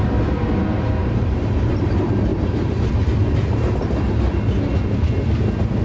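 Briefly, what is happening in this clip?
A train passing close by, its wheels running steadily on the rails with a continuous low rumble.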